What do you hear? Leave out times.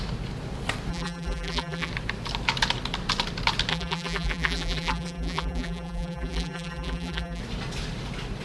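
Computer keyboard typing.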